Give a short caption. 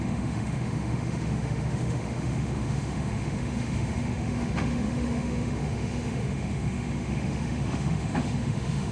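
Hidromek 300 excavator's diesel engine running steadily as it digs.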